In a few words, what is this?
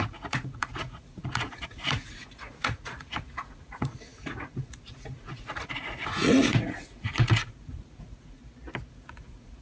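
tablet handling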